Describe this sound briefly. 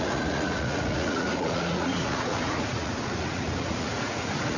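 Rubber-tyred Mexico City Metro Line 1 train rolling past the platform close by: a continuous rolling rumble with a faint high steady whine, easing slightly in loudness.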